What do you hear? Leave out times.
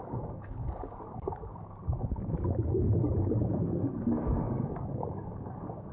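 Muffled underwater sound from a camera held under the water.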